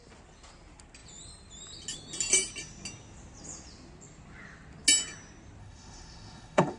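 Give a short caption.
Metal parts clinking at the hub of a removed motorcycle wheel as they are handled: a few separate clinks, a quick cluster of them, one sharp clink.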